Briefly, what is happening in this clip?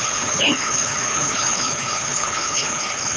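A chorus of insects calling in vegetation.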